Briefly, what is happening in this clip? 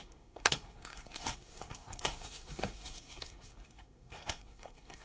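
Trading card packs torn open and cards handled: wrappers tearing and crinkling, and cards rubbing and sliding against each other, with scattered sharp clicks.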